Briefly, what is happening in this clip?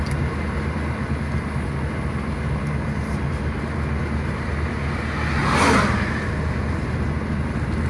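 Steady engine and tyre noise inside a moving car's cabin.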